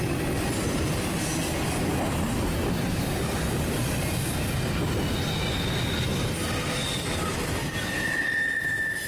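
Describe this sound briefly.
Double-stack intermodal well cars rolling past at close range: a steady heavy rumble of steel wheels on rail, with high-pitched wheel squeals that come and go.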